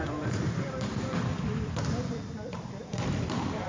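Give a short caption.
Basketballs bouncing on a hardwood gym floor, irregular thuds scattered throughout, with players' voices calling out over them.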